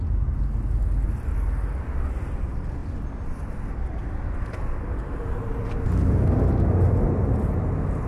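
Street traffic noise: a low, steady rumble of passing road vehicles that swells about five and a half seconds in.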